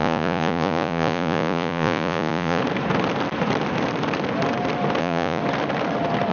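Massive barrage of festival skyrockets (voladores) exploding, with countless bangs overlapping into one continuous din that never lets up.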